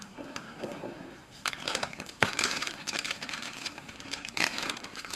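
Costume jewelry being handled on a wooden tabletop: irregular light clicks and rustles of metal chains, clasps and beads as necklaces are moved and picked up, with a few sharper clicks.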